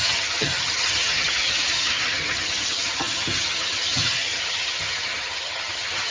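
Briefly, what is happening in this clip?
Sliced onions sizzling steadily in hot oil in a pot, stirred with a wooden spatula that knocks softly against the pot now and then. The onions are being fried in the oil as the base for a tomato stew.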